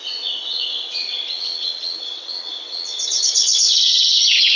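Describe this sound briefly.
A bird calling faintly.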